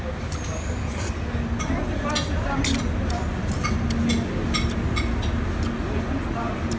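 Steady low rumble of road traffic, with scattered short light clicks and clinks over it.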